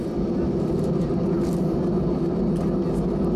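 Airbus A319 jet engines and cabin noise heard from inside the passenger cabin while the plane taxis: a steady, loud drone that gets a little louder about half a second in.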